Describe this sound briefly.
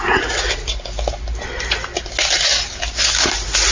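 Fingers handling the stiff cardboard pages and flaps of a lift-the-flap board book: soft rubbing with a few sharp taps.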